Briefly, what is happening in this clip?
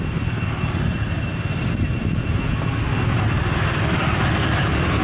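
A low rumbling noise, like a vehicle, that grows steadily louder, with two steady high-pitched tones running through it.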